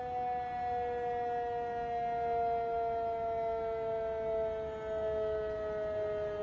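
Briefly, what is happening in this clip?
Fire engine's mechanical siren coasting down in one long, slow, falling wail after being wound up, its pitch sinking steadily and gradually getting quieter, over city traffic noise.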